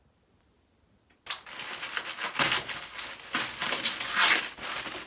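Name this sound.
bubble wrap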